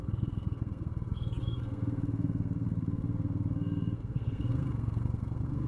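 Motorcycle engine running steadily under way, heard from a helmet-mounted camera, with a brief drop in engine sound about four seconds in, as on a throttle lift or gear change. A few short high beeps are heard over it.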